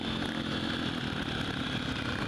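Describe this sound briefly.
Honda XR 250 Tornado's single-cylinder four-stroke engine running under way on a dirt trail, its revs rising and falling with the throttle.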